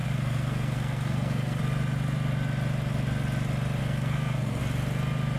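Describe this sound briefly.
Small engine of a stand-on mini skid steer running steadily while the machine drives and turns on its rubber tracks.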